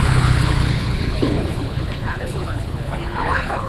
Chaolong Rd., Donggang Township - Late night fishing port street
Outside the fishing port, Late night fishing port street, Traffic sound, Seafood Restaurant Vendor
Binaural recordings, Sony PCM D100+ Soundman OKM II